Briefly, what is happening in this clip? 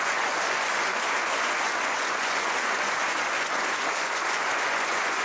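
Crowd applauding.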